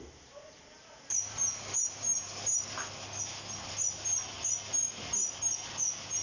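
A roll lamination machine starts up about a second in and runs with a steady low hum and a regular high squeak repeating about three times a second.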